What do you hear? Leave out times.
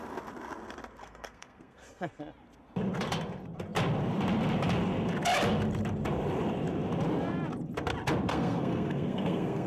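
Skateboard wheels rolling over concrete, broken by several sharp clacks and slaps of the board hitting the ground.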